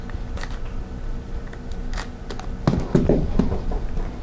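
A trading card sliding into a rigid clear plastic top loader: light scrapes and faint ticks of card and plastic, with a few sharper clicks about three seconds in.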